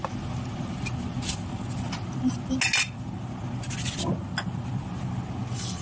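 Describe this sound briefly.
Scattered clinks and knocks of jackfruit pieces and utensils against a stainless steel plate.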